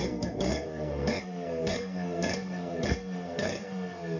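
Yamaha RX100's two-stroke single-cylinder engine blipped repeatedly through its chrome silencer. The quick throttle blips come a little under a second apart, and the revs fall back between each one.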